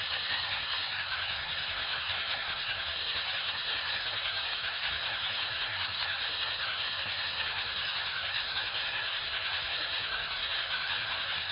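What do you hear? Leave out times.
A miniature twin-cylinder model steam engine, a half-size copy of a Stuart Score, running with a fast, even beat from its pistons and valve gear. The sound is slowed to a quarter of normal speed, so it comes out low and dull.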